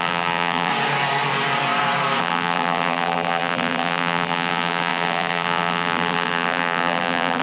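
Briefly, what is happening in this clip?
Several racing kart engines running hard together at high revs, their pitches overlapping and rising and falling as the karts lap the track.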